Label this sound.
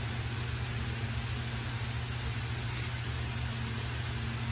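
straight razor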